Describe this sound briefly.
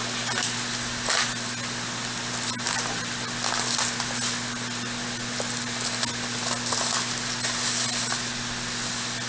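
Plastic drink-mix pouch crinkling as it is handled, in scattered short rustles and crackles.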